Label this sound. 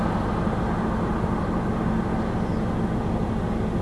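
level crossing alarm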